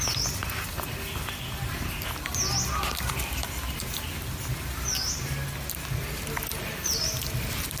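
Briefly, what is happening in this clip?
Puppies suckling at their mother's teats, with scattered soft smacking clicks.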